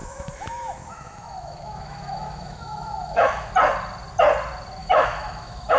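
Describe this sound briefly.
Hunting dogs barking.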